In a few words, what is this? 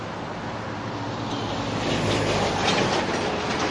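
truck engine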